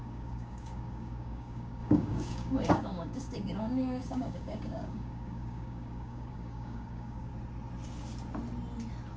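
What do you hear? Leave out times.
Steady low hum of a quiet kitchen with occasional light clicks and knocks of a bowl and utensils as melted chocolate is spooned into a candy mold.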